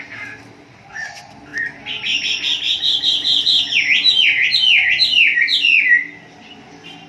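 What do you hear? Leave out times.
Chinese hwamei (wambi) singing.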